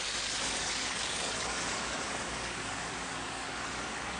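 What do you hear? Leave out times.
Steady outdoor noise of distant engines and traffic around a construction site, with a few faint steady whines.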